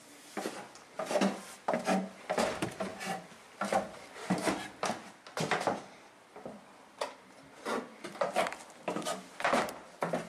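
Footsteps on wooden boards, with irregular knocks and creaks of the wood about every half second to second.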